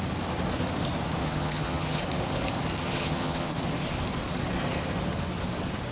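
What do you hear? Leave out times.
Background chorus of summer insects.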